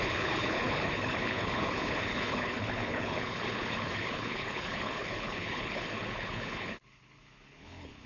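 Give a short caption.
Honda CBR125R single-cylinder four-stroke engine running under way, mostly buried in heavy wind rush on the microphone.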